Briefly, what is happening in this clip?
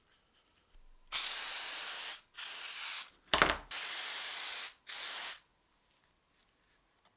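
A run of small workshop sounds: a spray hissing in four loud bursts.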